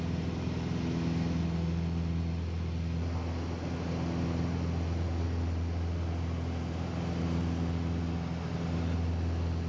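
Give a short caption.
Steady drone of a light aircraft's engine heard from inside the cabin: a strong low hum with a few steady tones above it, holding an even level.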